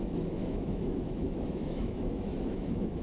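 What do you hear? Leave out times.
Moscow metro 81-760A/761A "Oka" train heard from inside the car while running: a steady, loud rumble of wheels on rails and running gear.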